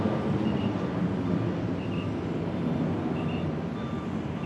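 Jet engine noise from a Boeing 737-800's CFM56 turbofans as the airliner climbs away after takeoff: a steady low rumble that slowly fades.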